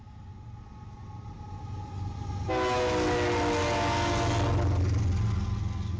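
Freight train's diesel locomotives approaching with a growing engine rumble, then sounding the horn in one loud multi-note blast of about two seconds, starting about three seconds in as the lead unit passes close by. The rumble and rail noise fade as the double-stack container cars follow.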